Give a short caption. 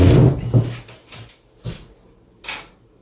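Handling knocks and thuds from subwoofer parts being worked into place.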